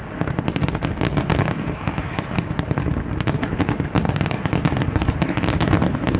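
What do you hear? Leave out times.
Fireworks display bursting.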